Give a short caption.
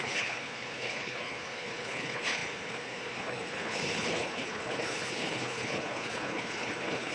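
Plastic blown-film extrusion machine running: a steady rushing hiss of blown air over a constant hum.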